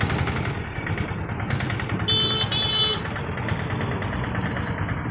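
Road vehicle engines idling in waiting traffic, a steady low hum, with a high-pitched vehicle horn beeping twice in quick succession about two and a half seconds in.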